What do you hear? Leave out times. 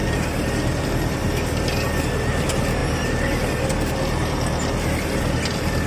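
Mahindra 595 tractor engine running steadily under load, pulling a seed drill through the soil, with the drill's frame and metering parts rattling and a few light clicks.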